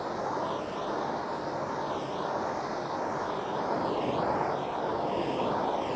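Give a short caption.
Handheld gas torch burning with a steady hissing rush as its flame is swept over the wet epoxy resin of a carbon fiber part, heating it to draw air bubbles to the surface and pop them.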